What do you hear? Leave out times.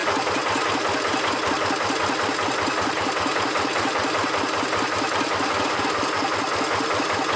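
Kubota RD 85 DI-2S single-cylinder diesel engine of a Quick G1000 Boxer hand tractor idling steadily, a fast, even chugging beat.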